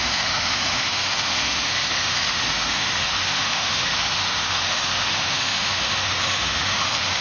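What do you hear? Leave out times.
A car engine running at a steady speed under a loud, even hiss, the sound of a burnout with the tyres spinning on the spot.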